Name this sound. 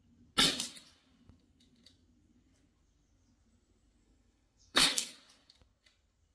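air rifle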